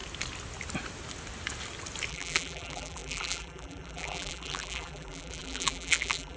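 Bare hands digging in wet mud: soft squelches and slops with scattered small clicks, the sharpest few about five and a half seconds in, over a low steady rumble.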